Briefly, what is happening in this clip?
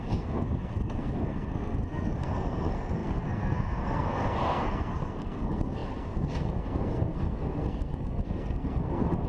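Wind rushing over the microphone of a chest-mounted GoPro Hero 3 on a moving bicycle: a steady, loud roar of wind noise with a few brief swells.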